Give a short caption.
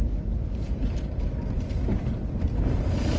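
Car driving along a wet road, heard from inside the cabin: a steady low rumble of engine and tyres on wet tarmac.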